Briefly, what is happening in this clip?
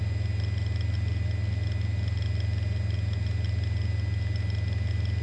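Steady, unchanging drone of a helicopter's engine and rotor, a low hum with a faint regular beat and a thin high whine on top.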